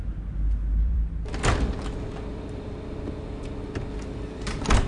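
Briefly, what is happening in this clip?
Wall-mounted tap running steadily into a ceramic basin, the water splashing over hands being washed, with a steady low hum under the flow.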